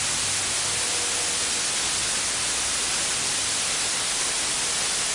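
Analog TV static: a steady, even hiss, brightest in the high end.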